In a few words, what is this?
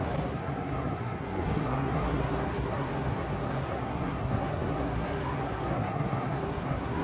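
spray gun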